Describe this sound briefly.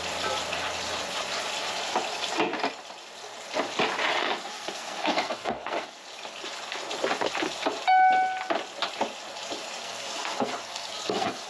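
Water running steadily from a kitchen tap into the sink, with a low hum underneath.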